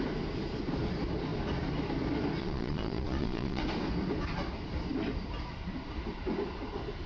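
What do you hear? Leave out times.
Inside a moving electric commuter train: a steady rumble of wheels on rail and the running gear, strongest in the low end, going on without a break.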